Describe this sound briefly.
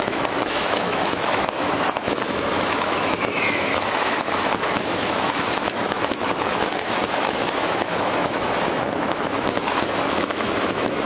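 New Year's Eve fireworks going off all around in a continuous din of bangs and crackling, with a few whistles gliding in pitch.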